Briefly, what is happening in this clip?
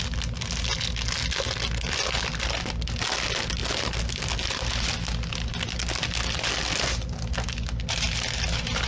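Plastic packaging crinkling as hands handle small plastic bags of diamond-painting rhinestones and drills.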